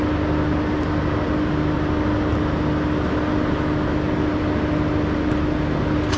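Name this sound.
motor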